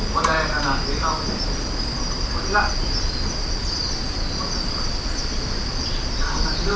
Suzumushi-dera, Kyoto - small garden and suzumushi
suzumushi - bell cricket can be heard around here, voices of lecture on Zen Buddhism from inside the wooden house